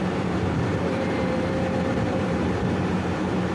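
Steady low hum with an even hiss of background noise from a running appliance.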